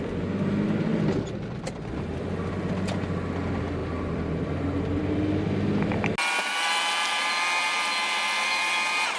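Vehicle engine and road noise, a low steady drone, as the vehicle pulls away and drives up the road; the vehicle is a bit noisy. About two-thirds in the sound cuts off abruptly to a steady high-pitched whine of several tones.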